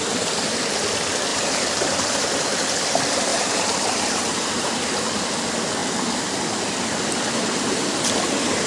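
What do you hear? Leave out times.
Stream water flowing, a steady rush that grows slowly louder.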